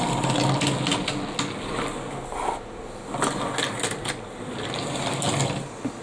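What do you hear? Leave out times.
Wooden toy train cars pushed by hand along a wooden track, the wheels rolling with a rattle and a string of sharp clicks and clacks.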